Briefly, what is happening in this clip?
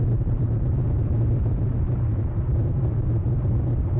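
Loud, steady low rumble that holds unchanged throughout, with no distinct events on top.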